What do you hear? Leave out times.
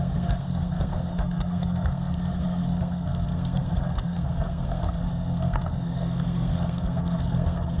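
Sea-Doo personal watercraft engine running steadily at cruising speed, with water rushing past the hull.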